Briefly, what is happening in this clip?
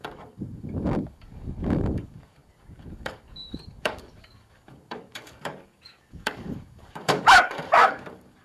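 German Shepherd barking in quick bursts.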